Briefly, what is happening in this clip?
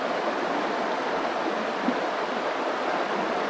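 Pitkäkoski rapids on the Vantaa River, water rushing over the rapids in a steady, even roar.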